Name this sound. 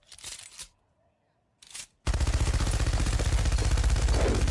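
machine gun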